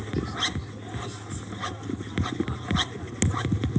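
Amplified, live-processed friction of graphite and other drawing tools scraping across a table top, heard as a dense, irregular run of short low rasps and thumps with a few sharper clicks over a steady low hum. It grows busier and louder about halfway through.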